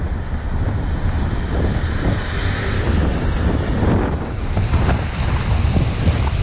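Wind buffeting the microphone of a camera moving along, a steady low rumble with uneven gusts. A hiss rises partway through as a car passes on the wet road.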